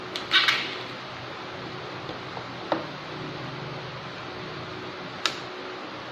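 Plastic phone holder being worked by hand, its clamp and lock giving a few short sharp clicks, the sharpest about two-thirds of the way through, over a steady background hum.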